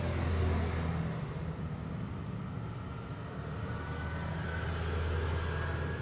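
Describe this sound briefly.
Street traffic.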